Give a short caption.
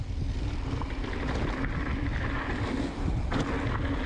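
Transition Sentinel mountain bike ridden along a dirt trail: tyres rumbling and the bike rattling over the ground, with wind buffeting the microphone.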